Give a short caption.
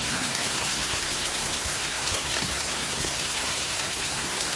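Water from a courtyard fountain splashing down into its wide basin, a steady rush of falling water.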